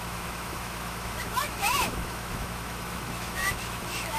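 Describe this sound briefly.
Boat engine running at a steady idle, a low even hum, with children's voices chattering over it.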